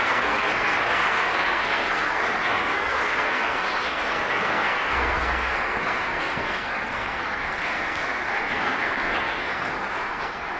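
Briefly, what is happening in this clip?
Audience applauding.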